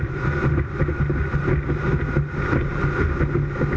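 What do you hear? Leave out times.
Speedboat running at high speed: a steady engine drone under rushing wind and water noise that flutters constantly.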